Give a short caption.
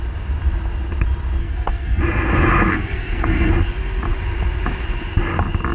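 Wind buffeting the camera's microphone in paraglider flight: a steady low rumble.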